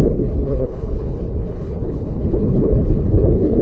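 Low, steady wind rumble buffeting a helmet-mounted microphone while riding a motorbike.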